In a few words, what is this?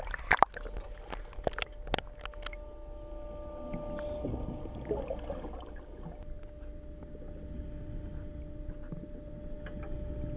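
water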